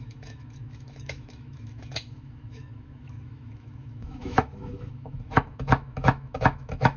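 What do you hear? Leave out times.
Kitchen knife chopping cabbage on a wooden cutting board.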